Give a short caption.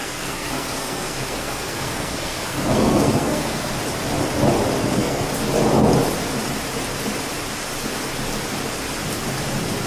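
Steady rain falling on a city street.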